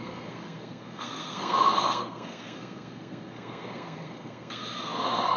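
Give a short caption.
A man snoring with his mouth open in his sleep.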